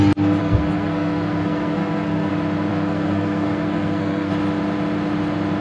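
Microwave oven running and heating a glass of water: a steady hum, with a short beep from the start button at the very beginning.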